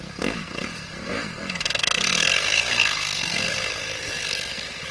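Dirt bike engine revving up and down over and over, about twice a second, as the throttle is blipped. A second engine running higher joins about two seconds in.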